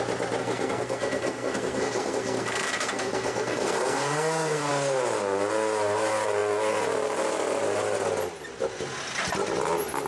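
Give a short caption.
Peugeot 207 S2000 rally car's naturally aspirated four-cylinder engine running as the car creeps along, its pitch rising and falling with the throttle.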